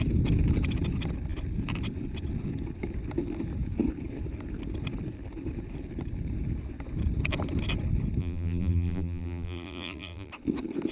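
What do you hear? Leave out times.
Mountain bike riding over a rough, snowy forest trail: a steady low rumble from the tyres and frame with scattered rattles and knocks.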